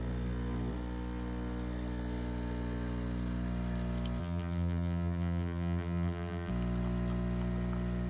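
De'Longhi Stilosa EC260 espresso machine's 15-bar pump humming steadily while it pulls a shot of espresso. The hum cuts off suddenly near the end.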